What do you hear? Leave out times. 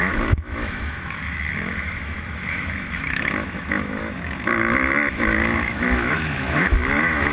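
Honda motocross bike's engine revving up and down as it is ridden hard around a dirt track, its pitch climbing and dropping with throttle and gear changes.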